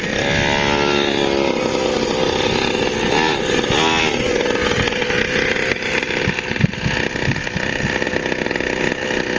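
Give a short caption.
Primal RC 1/5-scale monster truck's small two-stroke gas engine running hard, its pitch rising and falling as the throttle is worked.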